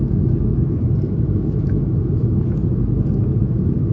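Airliner cabin noise: a steady, loud low rumble of the jet engines and airflow heard from a passenger seat.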